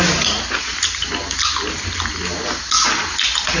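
A man chewing a mouthful of boiled hand-pulled mutton, with faint wet mouth sounds and a few small clicks.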